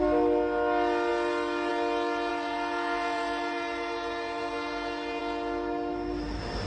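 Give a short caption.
Air horn of a Buffalo & Pittsburgh freight train's lead EMD SD45-2 locomotive, sounding a chord in the grade-crossing pattern: long, long, short, long.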